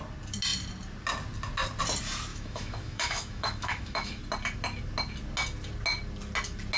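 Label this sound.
spoon and bowl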